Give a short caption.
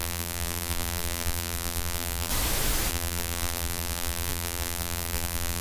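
Steady static hiss from a nest-cam audio feed, even across all pitches and unchanging, with no bird calls or other events in it.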